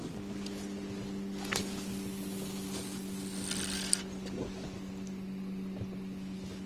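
A cast with a spinning rod: fishing line hisses off the reel's spool for about two and a half seconds, with a click as it starts and a sharp click as it stops. Under it runs a steady low hum.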